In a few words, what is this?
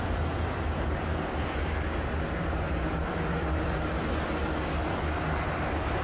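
traffic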